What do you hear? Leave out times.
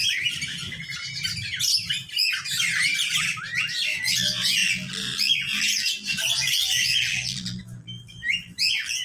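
A crowded aviary of mixed caged birds calling all at once: a dense, unbroken chorus of overlapping chirps and harsh squawks, with a faint low hum underneath.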